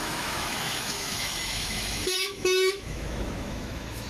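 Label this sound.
truck horn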